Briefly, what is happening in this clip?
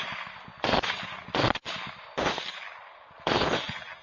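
AR-platform rifle shots fired one at a time at uneven intervals, about eight in all, several in quick succession.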